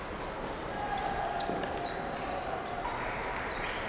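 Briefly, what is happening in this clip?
Table tennis balls clicking off paddles and tables in a rally, many sharp ticks at an uneven pace, over the steady hubbub of a large hall full of other tables in play and people talking.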